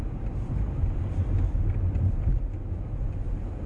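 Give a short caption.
Steady low engine and road rumble inside a moving van's cabin.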